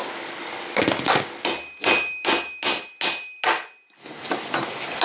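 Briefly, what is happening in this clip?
Hammer blows on a steel tool wedged into an old wooden cleaver handle, splitting the wood off the metal tang: sharp knocks with wood cracking and metal clinks, including two runs of quick, even strikes. Lighter clicking and scraping follow as the split pieces of wood are worked off by hand.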